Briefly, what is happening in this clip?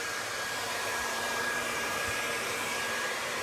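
Hand-held hair dryer running steadily, a constant rush of blown air with a faint steady whine from its motor.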